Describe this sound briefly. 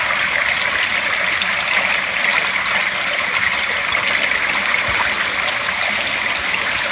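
A small creek running steadily over rocks, an even wash of flowing water.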